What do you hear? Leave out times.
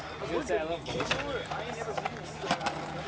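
Skateboard wheels rolling on concrete, with several sharp clacks of boards striking the ground, under people talking.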